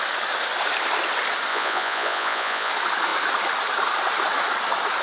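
Shallow mountain stream running over a rocky bed, a steady, even rush of water.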